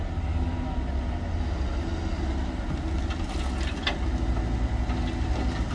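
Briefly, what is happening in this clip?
Diesel engine of a Cat hydraulic excavator running steadily as it digs and loads a dump truck.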